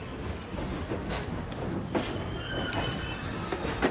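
Steam train's passenger cars rolling slowly over the track: a steady low rumble with sharp clanks and knocks from the wheels and running gear, and a few brief high squeals of the wheels on the rails.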